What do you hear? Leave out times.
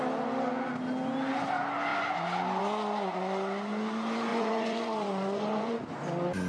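Mitsubishi Lancer Evolution's turbocharged four-cylinder engine revving hard through drifts, its revs rising and falling over screeching, skidding tyres.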